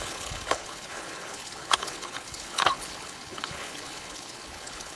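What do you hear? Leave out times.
Steady wind and riding hiss on the microphone of a camera carried by a cyclist riding a road bicycle.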